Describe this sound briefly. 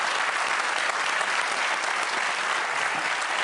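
Studio audience applauding.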